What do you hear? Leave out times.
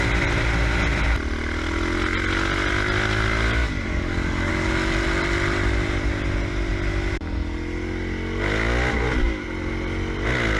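Suzuki DR-Z400's single-cylinder four-stroke engine running under way, revving up and dropping back several times as the bike accelerates and shifts. Wind rushes over the helmet-mounted camera throughout.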